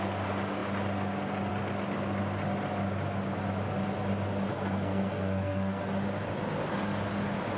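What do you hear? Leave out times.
Kubota DC-60 rice combine harvester running steadily while it cuts standing rice, its diesel engine giving a low drone with a regular throb.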